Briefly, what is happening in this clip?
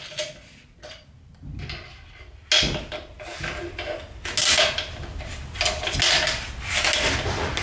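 Scattered metallic clicks and clinks of tools and engine parts being handled on top of an engine, a few ringing briefly.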